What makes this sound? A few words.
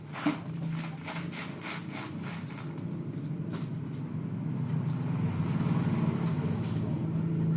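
vehicle engine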